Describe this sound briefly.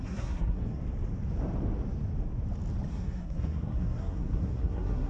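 Strong wind buffeting the microphone in a steady low rumble, over water rushing and slapping against the hull of a Topper Topaz sailing dinghy under way.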